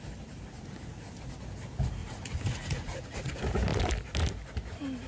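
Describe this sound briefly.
A dog panting.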